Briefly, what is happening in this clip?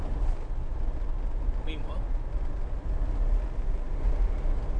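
Steady road and engine rumble heard inside a moving motorhome's cab at cruising speed, a heavy low drone with tyre and wind noise over it.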